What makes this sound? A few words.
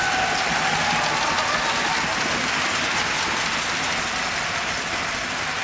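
audience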